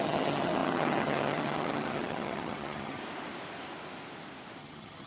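Ocean surf breaking on a sandy beach: a rushing swell that peaks about half a second in, then dies down to a softer wash of foam.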